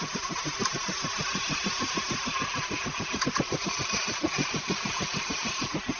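Vintage 1960s Rockwell Delta wood lathe running with a slender wooden spindle on it, with a steady rhythmic thump about seven times a second over a faint hum.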